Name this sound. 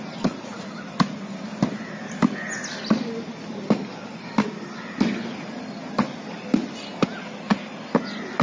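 hammering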